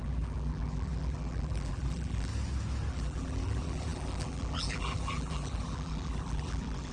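Steady low rumble of wind buffeting the microphone, with a brief high-pitched animal squeal about four and a half seconds in.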